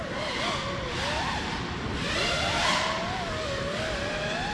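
FPV quadcopter's motors and propellers whining, the pitch wavering up and down as the throttle changes, with a louder rushing swell about halfway through.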